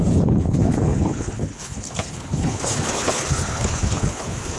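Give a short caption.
Strong wind buffeting the microphone aboard a small sailboat in a 20–22 knot breeze.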